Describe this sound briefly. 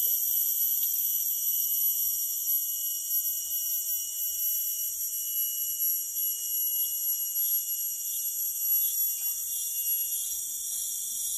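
Chorus of rainforest insects droning steadily, a shrill layered buzz held at an even pitch.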